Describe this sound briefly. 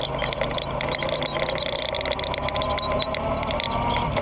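Honda ATV's single-cylinder four-stroke engine running under way, heard on board.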